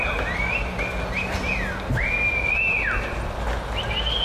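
Spectators whistling in an arena crowd: a string of long, high held whistles, each rising at the start and dropping off at the end, with two overlapping near the end, cheering on the horse and rider.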